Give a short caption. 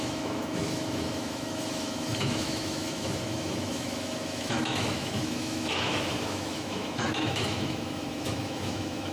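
Band saw blade sharpening machine running: a steady motor hum from the grinding head.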